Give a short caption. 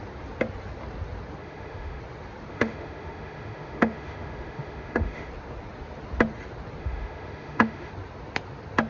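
A knife slicing food on a hard tabletop.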